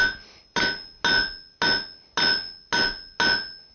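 Hand hammer striking a red-hot steel bar on an anvil, about two blows a second, each blow with a short metallic ring that dies away. The smith is drawing the bar's tip out to a point.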